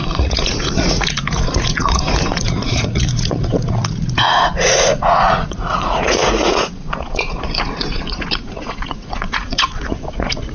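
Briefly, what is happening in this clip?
Close-miked chewing and wet mouth sounds of a person eating fried rice in Manchurian gravy by hand, with lip smacks and soft clicks.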